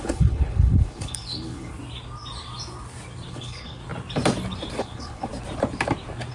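Phillips screwdriver work on a scooter's plastic body covers: a few dull knocks as the panel is handled and pressed into place about half a second in, then scattered sharp clicks and scrapes as screws are driven into the plastic.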